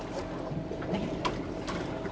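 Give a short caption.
Steady hum of the boat's machinery, with scattered small clicks and knocks from hands working a freshly caught fish on the deck.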